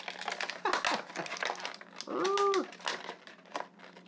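Clear plastic toy packaging crinkling and crackling in quick irregular clicks as an action figure is worked out of it by hand. About two and a half seconds in comes one short hummed vocal sound, rising then falling in pitch.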